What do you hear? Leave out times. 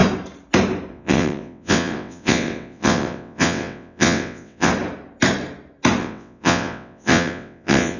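A hatchet chopping at old VCT vinyl floor tiles, its blade striking under and through them against the ceramic mosaic tile beneath to knock them loose.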